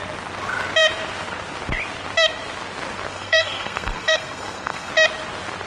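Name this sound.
woodpecker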